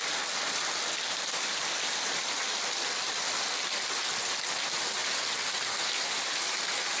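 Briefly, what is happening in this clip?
Heavy rain pouring steadily.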